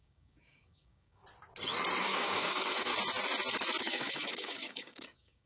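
Sewing machine stitching a seam, running in a rapid, even rhythm for about three and a half seconds from about a second in, picking up and then easing off before it stops.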